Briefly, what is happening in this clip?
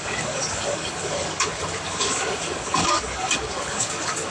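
Hamsters moving about a wire cage on wood-shaving bedding: faint scattered rustles and small clicks, with one sharper click.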